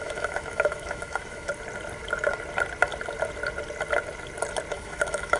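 Water trickling and bubbling steadily, with many small irregular drips and plinks.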